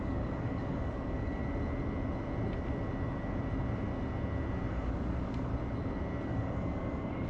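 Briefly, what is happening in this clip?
Shrimp-farm canal water pumps running: a steady, loud mechanical drone with a thin high whine.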